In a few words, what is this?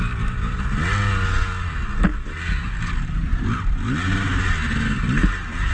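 motorcycle engine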